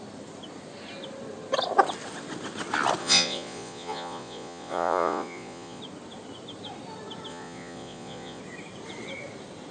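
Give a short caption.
Chickens dust-bathing in dry soil and bark mulch: short bursts of scratchy rustling as they shuffle and shake their wings through the dirt.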